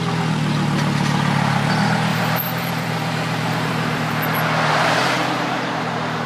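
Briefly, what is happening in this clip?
Lamborghini Huracán's V10 idling steadily while other traffic swells past and fades several times.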